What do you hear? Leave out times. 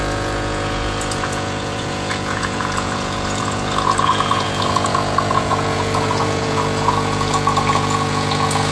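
Light clicks and taps on a De'Longhi capsule coffee machine's controls.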